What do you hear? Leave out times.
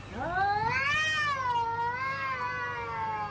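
A cat's long, drawn-out yowl that rises sharply.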